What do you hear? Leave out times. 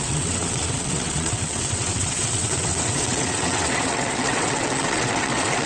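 Automatic car wash water jets spraying onto the car, heard from inside the cabin.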